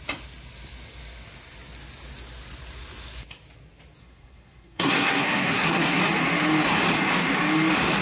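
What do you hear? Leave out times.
A few clicks of a spoon against the jar.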